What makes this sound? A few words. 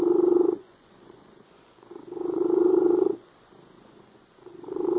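cat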